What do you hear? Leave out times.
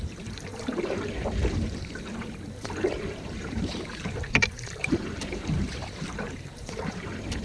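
Single-blade paddle strokes driving a sprint canoe: the blade splashing and pulling through the water, with wind buffeting the microphone.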